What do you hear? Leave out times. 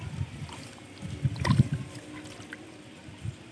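Water sloshing and splashing irregularly as hands move through shallow water.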